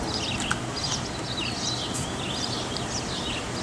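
Small birds chirping repeatedly over a steady outdoor background hiss.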